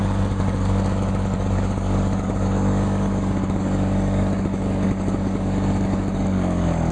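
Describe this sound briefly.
1986 Lawn-Boy 8461 Commercial mower's two-stroke engine running steadily.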